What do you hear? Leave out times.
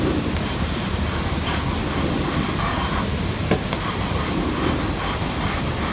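Graphite pencil scratching faintly across sketchbook paper, drawing wavy lines in runs of short strokes with brief pauses between them.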